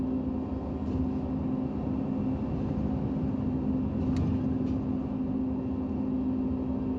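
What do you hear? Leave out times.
Iveco Cursor 8 natural-gas engine of an Irisbus Citelis 18 articulated bus idling steadily with a constant hum.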